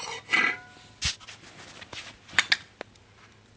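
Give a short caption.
Small objects being handled on a hard surface: a short scrape.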